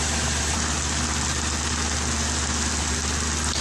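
Onion, tomato and spice masala frying in oil in a kadai, giving a steady, even sizzle, with one small click near the end.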